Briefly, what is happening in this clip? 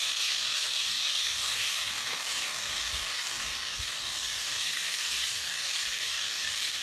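Chicken leg quarters sizzling in hot oil in a steel wok.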